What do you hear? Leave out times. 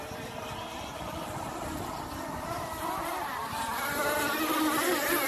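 Zenoah two-stroke gas engines of RC racing catamarans running at high revs as the boats speed across the water, the engine note wavering in pitch.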